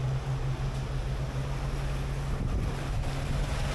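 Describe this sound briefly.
A boat's engine running with a steady low drone while under way, with water rushing past the hull and wind gusting on the microphone.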